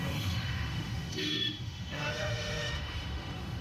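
Vehicle horns sounding from road traffic: a short, loud toot about one and a half seconds in, then a longer steady blast lasting about a second, over a constant low rumble.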